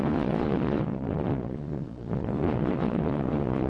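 Wind buffeting the camera microphone: a steady rumbling noise with a short lull about two seconds in.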